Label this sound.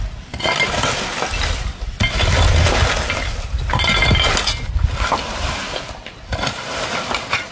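hoe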